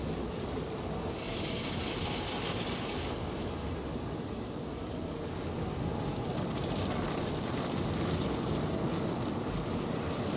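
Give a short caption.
Automatic car wash heard from inside the car: a steady rush of water spray and washing brushes on the windshield and body.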